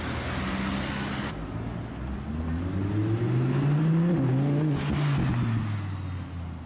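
Audi R8's 5.2-litre V10 pulling away, its engine note rising through the revs with a brief dip partway, then falling as the car drives past, over city traffic noise.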